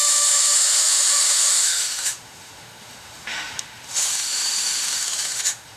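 Cordless drill with a 3/16-inch bit running at full speed, boring out the old wooden handle stuck in the eye of a sledgehammer head. It winds down about two seconds in, gives a short blip, then runs again for about a second and a half near the end.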